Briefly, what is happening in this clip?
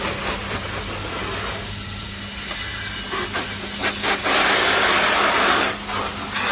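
Garden hose spray nozzle jetting water onto an engine casing to rinse off oven cleaner, coming in several long hissing spells with quieter pauses between.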